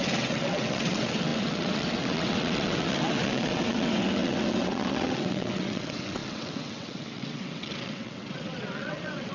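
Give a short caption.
A small engine, likely a go-kart's, running steadily under the indistinct voices of people talking, with a constant hiss over it all.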